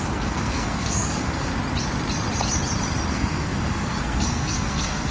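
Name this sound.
bird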